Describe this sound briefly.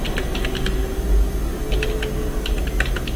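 Typing on a computer keyboard: quick runs of key clicks.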